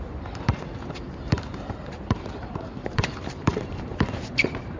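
Basketball being dribbled on an outdoor asphalt court: about seven sharp bounces that come closer together toward the end.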